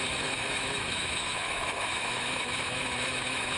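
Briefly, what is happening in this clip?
Open 500cc micro sprint car engine racing at high revs, heard loud from on board. The revs dip and climb again and again.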